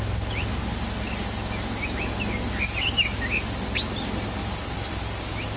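Small songbird giving a quick run of short, high chirps in the middle, with a few single chirps before and after, over a steady low background hum.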